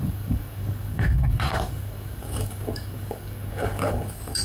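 Lace bobbins clicking and knocking together as pairs are crossed and twisted for a cloth stitch. There are a few faint, scattered clicks, with a cluster about a second in and another near the end.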